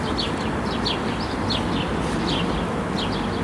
Paris-Lodron-Straße, Salzburg, Österreich - kunstquartier